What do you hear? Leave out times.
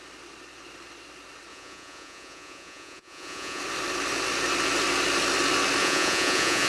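Kenwood kMix food processor motor running steadily as it blends oil into mayonnaise.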